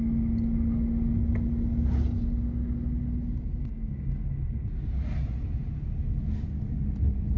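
Car engine and road rumble heard from inside the cabin while driving, with a steady engine hum that drops slightly in pitch about three and a half seconds in.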